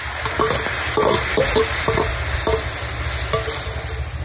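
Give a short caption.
Food frying in a pan on a cooking fire.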